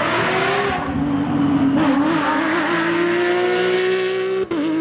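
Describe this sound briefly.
Porsche 997 GT3 rally car's flat-six engine accelerating hard through the gears, loud.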